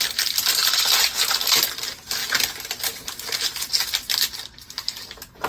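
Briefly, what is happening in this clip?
The wrapper of a Panini Chronicles Racing trading card pack crinkling and tearing as it is ripped open, with the cards inside being handled.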